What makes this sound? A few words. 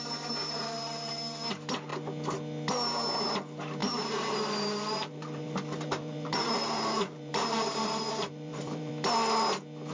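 air shear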